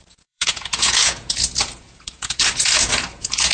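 A foil wrapper being crinkled and torn open by gloved hands: irregular crackling that starts about half a second in.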